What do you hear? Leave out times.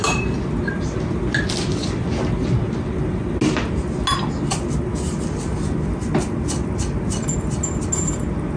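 Light clinks and knocks of glass and metal tea things being handled and set down on a marble countertop: a glass teapot with its glass infuser, a metal tea tin and its lid, a cup and saucer. About a dozen separate clicks come at irregular times.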